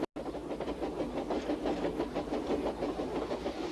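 A train running along its track with a quick, even clatter.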